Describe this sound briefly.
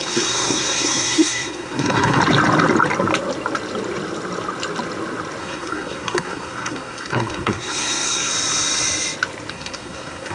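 Scuba regulator breathing underwater: a hissing inhale through the demand valve.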